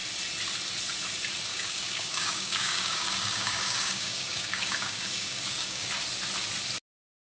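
Kitchen faucet running into a stainless steel sink while potatoes are scrubbed under the stream, with faint handling sounds. The sound cuts off suddenly near the end.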